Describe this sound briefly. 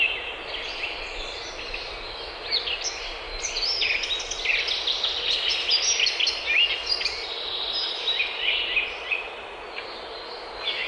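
Forest songbirds singing.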